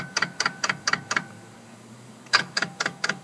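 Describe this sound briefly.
Marine winch ratchet clicking as it is turned.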